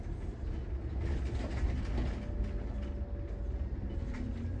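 Alexander Dennis Enviro400 double-decker bus heard from inside while driving: a steady low rumble of engine and road, with light rattles and clicks from the body and fittings and a faint whine through the middle.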